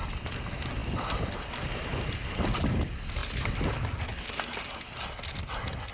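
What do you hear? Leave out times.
Mountain bike riding down a dirt flow trail: tyres on dirt, the bike rattling and knocking over bumps, and wind buffeting the microphone.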